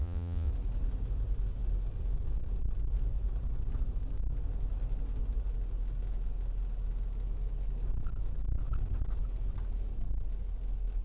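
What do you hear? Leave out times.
Moving city bus heard from inside.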